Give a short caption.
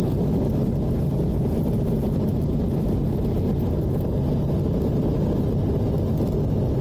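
Steady low rumble of an Embraer E175's GE CF34 turbofan engines and rolling airframe, heard inside the cabin while taxiing at low power.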